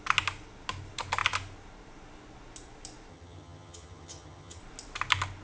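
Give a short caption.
Typing on a computer keyboard: quick runs of keystrokes in short bursts, with pauses between the bursts.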